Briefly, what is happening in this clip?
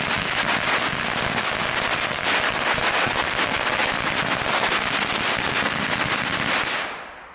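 A 1000-shot firecracker string going off.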